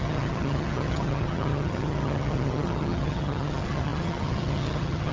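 Steady city street ambience: a continuous wash of traffic noise with a low rumble, no single vehicle standing out.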